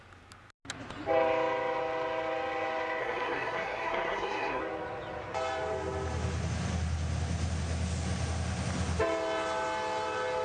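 Diesel train horn sounding in long, steady blasts that follow one after another, with a low rumble of the train running beneath the middle blast.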